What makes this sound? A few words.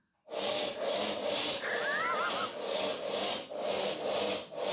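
rubbing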